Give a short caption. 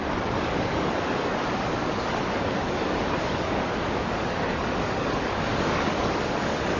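Steady rushing sea-surf ambience.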